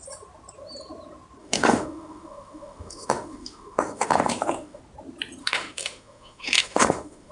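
Rough fieldstones knocking against each other as they are set by hand onto a stacked stone pile: a handful of sharp, short clacks, the loudest about one and a half seconds in and a quick double knock near the end.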